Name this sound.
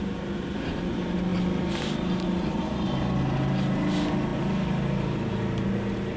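lino cutter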